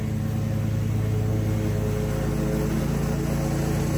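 Zero-turn riding mower's engine running steadily while mowing grass, getting louder as the mower comes closer.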